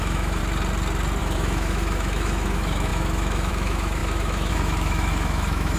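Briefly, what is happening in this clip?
Tractor diesel engine running steadily as it pulls a mounted seed drill, heard from the driver's seat.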